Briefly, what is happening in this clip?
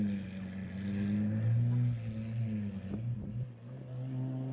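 Lamborghini Aventador SVJ's naturally aspirated V12 through a Gintani aftermarket exhaust, accelerating hard away.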